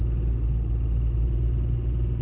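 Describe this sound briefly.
Car cabin noise while driving on a wet, slushy road: a steady low drone of engine and tyres.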